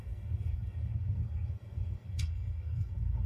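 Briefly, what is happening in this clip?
Low, uneven rumble of a tugboat under way while it manoeuvres a barge.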